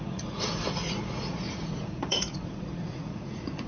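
Metal fork clinking and scraping against a ceramic bowl of pasta soup, a few light clicks with one sharper clink a little over two seconds in.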